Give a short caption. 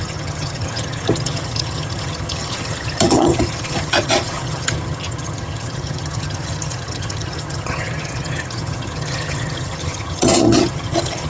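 Slotted spatula scraping and knocking in a nonstick frying pan and against a plate as stir-fried vegetables are scooped out, in short separate bursts with quieter gaps between. A low steady hum runs underneath.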